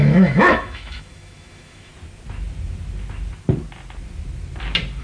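A dog barks twice in quick succession, then falls quiet over a steady low hum.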